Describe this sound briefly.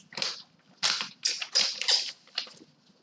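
Computer keyboard typing in irregular bursts of clicking keystrokes with short pauses between them, over a faint low hum.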